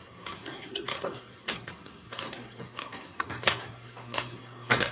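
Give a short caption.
Close-miked chewing of a mouthful of raw, uncooked white rice.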